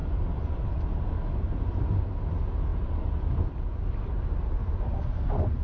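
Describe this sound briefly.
Loud, steady low rumble of a moving vehicle, with no distinct events.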